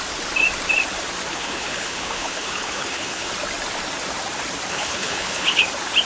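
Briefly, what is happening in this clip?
Steady rushing of running water with short groups of bird chirps now and then.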